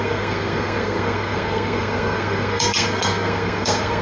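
A metal teaspoon and a small salt tin clinking lightly, about five clinks in the second half, as salt is spooned into a bowl of chicken marinade. Under them runs a steady low hum.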